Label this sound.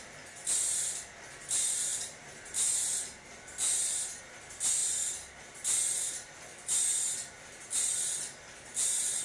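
saw sharpener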